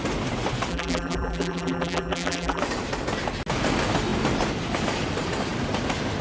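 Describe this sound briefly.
BNSF double-stack container freight cars rolling past: a steady rumble with a rapid clickety-clack of wheels on the rails.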